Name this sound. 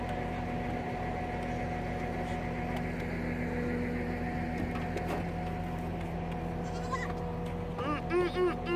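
goat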